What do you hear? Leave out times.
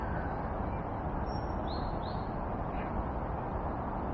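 Wild birds calling over a steady background hiss.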